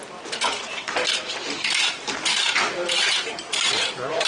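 A long-handled hand tool scraping and knocking in a wooden tub, in short strokes about every half second.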